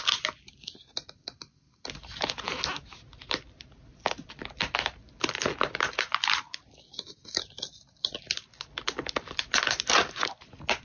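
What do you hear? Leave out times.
Close-miked eating sounds of a crunchy snack.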